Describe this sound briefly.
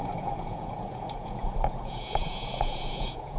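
Scuba diver breathing through a regulator underwater.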